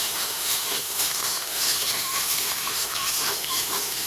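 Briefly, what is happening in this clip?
Metal spoon stirring and scraping a thick masala paste as it fries in oil in a metal kadai.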